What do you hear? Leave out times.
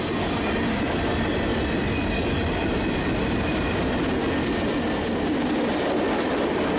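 Freight train rolling past at close range: the steady rumble and clatter of freight cars, with thin high squealing tones from the wheels.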